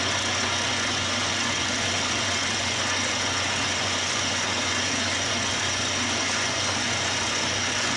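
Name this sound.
milling machine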